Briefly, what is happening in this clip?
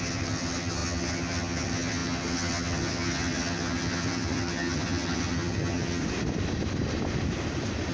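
Mixed freight train cars rolling past on the rails: a steady rumble and clatter of steel wheels.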